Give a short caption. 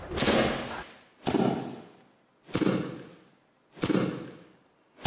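A pile of dried rapeseed plants being threshed by hand.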